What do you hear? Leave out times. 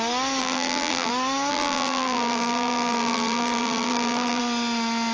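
Large two-stroke chainsaw running at full throttle, cutting into the trunk of a giant tree.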